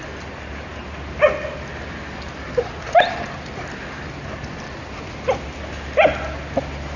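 A dog giving short, sharp, high barks, about eight of them at irregular intervals, the loudest a little before three and a half seconds in.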